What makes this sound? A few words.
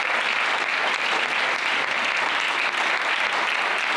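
applause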